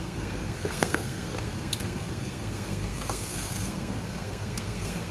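A cloth wiping kitchen surfaces, with a few light taps and knocks as items on the counter are handled and a short soft rubbing hiss about three and a half seconds in.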